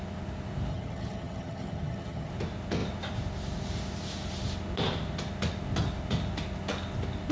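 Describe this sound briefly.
Hands patting a risen ball of pretzel dough flat: a series of irregular soft slaps and thumps.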